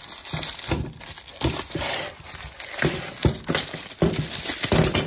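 Plastic bubble wrap crinkling and rustling in irregular bursts as a new RV door latch and lock is unwrapped by hand, loudest near the end.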